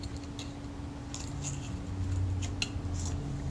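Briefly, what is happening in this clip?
Scalpel blade prising the leatherette covering off a Kodak Retinette II camera body: irregular small ticks and scrapes over a steady low hum.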